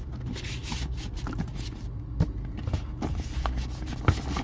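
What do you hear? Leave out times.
Cardboard LaserDisc jacket and paper inner sleeve being handled as the disc is slid back into its jacket: rustling and sliding, with scattered taps and knocks.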